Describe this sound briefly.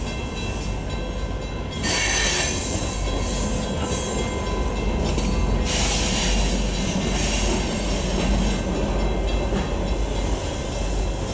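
Freight cars of a manifest train rolling past: a steady rumble of wheels on rail with faint, thin squealing tones.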